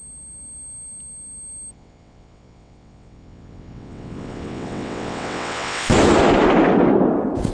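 A rushing noise swells over several seconds under a faint high steady tone, then a loud explosion goes off about five and a half seconds in and dies away over about two seconds.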